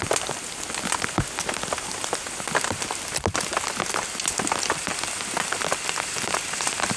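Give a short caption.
Rain: a steady light hiss with many irregular, sharp drop taps close by.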